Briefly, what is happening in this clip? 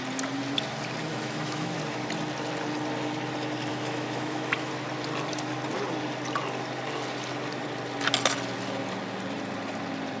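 Water sloshing and dripping as a whole pomfret is rinsed by hand in a bowl of water, with a few sharp snips of kitchen scissors trimming its fins. A steady low hum runs underneath.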